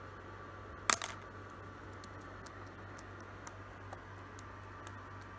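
A lutino cockatiel knocking and stepping about on a tabletop with a plastic ring toy. There is one loud, sharp clack a little over half a second in, then about nine light, sharp ticks at uneven gaps.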